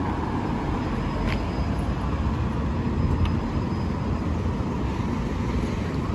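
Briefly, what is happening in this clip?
Road traffic passing on a multi-lane street: a steady rumble of car and truck engines and tyres.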